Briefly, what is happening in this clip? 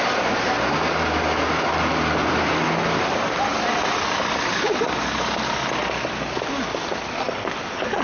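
Town-street noise: a car running by the kerb and indistinct voices.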